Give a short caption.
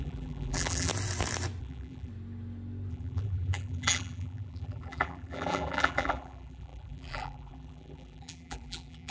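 Stick (arc) welder crackling and sizzling in several bursts.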